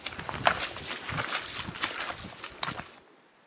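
Boots walking through wet, grassy bog: a run of irregular steps rustling through dry grass. They stop abruptly about three seconds in, leaving only faint background noise.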